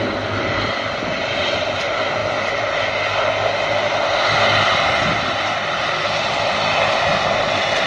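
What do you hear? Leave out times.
De Havilland Canada DHC-8-300 (Dash 8) turboprop taxiing after landing, its two Pratt & Whitney Canada PW123 engines and propellers running with a steady droning whine.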